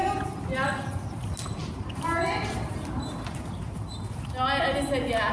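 A horse walking on the dirt footing of an indoor riding arena, its hoofbeats heard under people's voices.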